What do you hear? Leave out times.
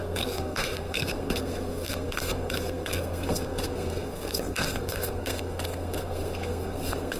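A deck of tarot cards being shuffled by hand: irregular crisp clicks and slaps of card edges.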